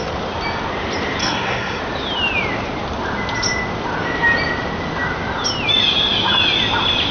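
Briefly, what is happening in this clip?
Backyard songbirds singing: repeated downward-slurred whistles and fast, even trills, several birds overlapping, with lower calls now and then.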